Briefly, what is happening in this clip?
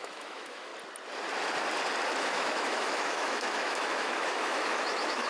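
Running river water with scattered splashes and knocks as a landed brown trout is handled at the water's edge.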